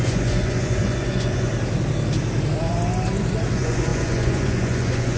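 Engine of a motorized orchard sprayer running steadily, a constant drone, with the hiss of the spray mist being blown out over it.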